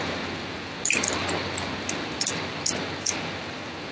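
Computer mouse clicking: a run of small sharp clicks starting about a second in, the first the loudest, then spaced out irregularly.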